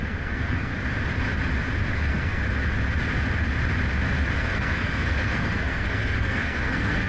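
Wind rushing over the microphone of a camera riding on a road bike at speed, with a low steady rumble of tyres on asphalt. The sound cuts off suddenly near the end.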